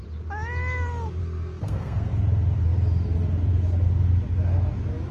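A cat meows once, a single call that rises and then falls in pitch, about half a second in. From about one and a half seconds in, a steady low rumble of street traffic takes over.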